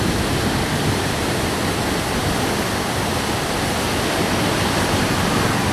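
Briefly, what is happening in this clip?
Surf on a rough sea breaking and washing up the shore: a steady, dense rush of water.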